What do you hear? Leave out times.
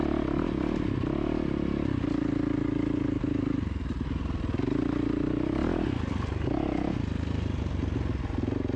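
Dirt bike engine running while being ridden along a rocky trail. Its note steps up and down several times as the rider works the throttle and gears.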